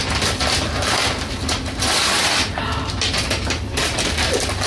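Wrapping paper being torn and rustled as a present is unwrapped, in short scratchy bursts, the longest and loudest about two seconds in.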